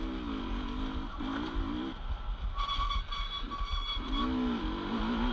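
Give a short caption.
Off-road dirt bike engines revving up and dropping back several times.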